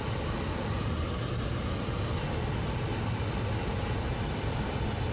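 Car running and its tyres rolling on a snowy, plowed road, heard from inside the cabin: a steady low rumble.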